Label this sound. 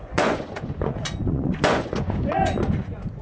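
rifle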